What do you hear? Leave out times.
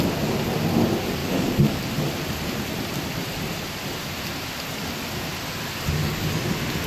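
Steady rain falling.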